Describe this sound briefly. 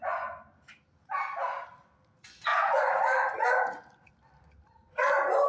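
Dogs barking in a shelter kennel, on and off throughout.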